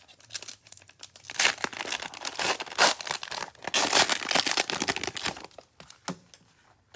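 Cellophane wrapper of a Prizm baseball cello pack being torn open and crinkled by hand as the cards are pulled out. There are loud stretches of crackling about two seconds and about three and a half seconds in, with scattered crinkles before and after.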